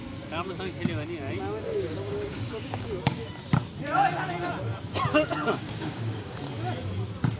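Volleyball rally: several sharp hand-on-ball hits at irregular intervals, among the shouts and calls of players and spectators.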